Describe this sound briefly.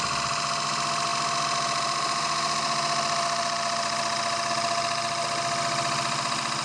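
CNC automatic wood lathe running: a steady machine whine of several even tones over a constant hiss.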